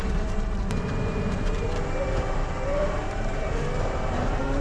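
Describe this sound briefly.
Skid steer's diesel engine and hydraulics heard from inside the cab.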